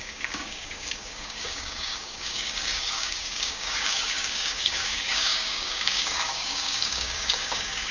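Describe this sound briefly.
Raw minced meat sizzling in hot oil with fried onions in a steel kadhai, stirred and scraped with a wooden spatula.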